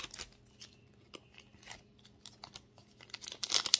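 Foil wrapper of a Japanese Pokémon card booster pack crinkling and tearing as it is pulled open by hand. Scattered small crackles, with a louder run of crinkling near the end.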